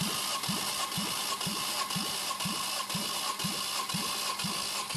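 Volvo B5254T6 2.5-litre five-cylinder engine being cranked over on its starter for a compression test, a steady whine with an even pulse about twice a second. The gauge on the third cylinder climbs to about 13 kgf/cm².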